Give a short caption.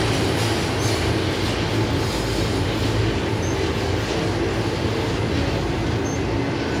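Double-stack container train of loaded well cars rolling past.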